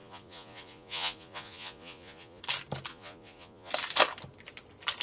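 A baseball card pack's wrapper torn open and crinkled by hand, in irregular rustles and crackles. The loudest crackling comes about four seconds in.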